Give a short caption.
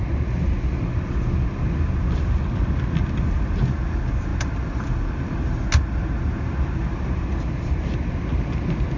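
GMC Sierra pickup driving on a snowy, partly iced road, heard from inside the cab: a steady low rumble of engine and tires.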